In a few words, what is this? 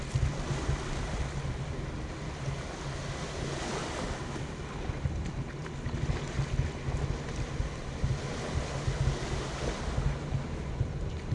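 ocean waves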